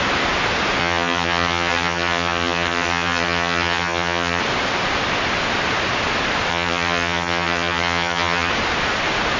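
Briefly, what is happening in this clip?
Waterfall: a steady, unbroken rush of falling water, an even hiss with no breaks or changes.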